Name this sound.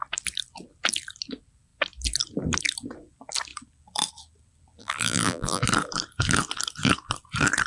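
chewing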